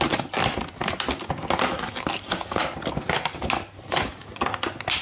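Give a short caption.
Clear plastic wrapping on a boxed toy being handled by hand: dense crinkling and crackling with sharp rustles and tearing sounds.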